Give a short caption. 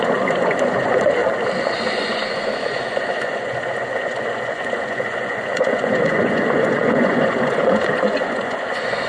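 Scuba diver breathing through a regulator underwater: a short hiss of inhalation through the demand valve.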